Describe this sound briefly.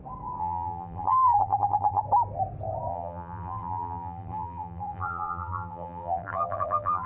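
Zebra doves (perkutut) cooing.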